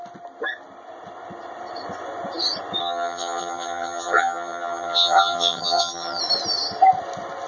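Birds chirping over a steady hum, with a run of quick, high, falling chirps in the second half.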